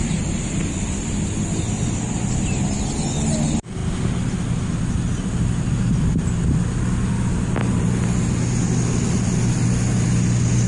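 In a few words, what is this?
outdoor ambience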